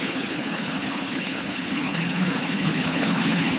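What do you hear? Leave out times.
JCB wheel loader's diesel engine working under load as its round-timber grab lifts logs from a timber lorry.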